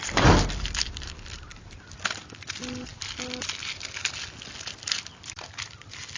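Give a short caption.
Disposable plastic lighters clicking and clattering as they are pulled out of their plastic tray and dropped onto a pile on cardboard, with plastic packaging crinkling.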